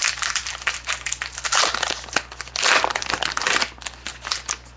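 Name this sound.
card pack wrapper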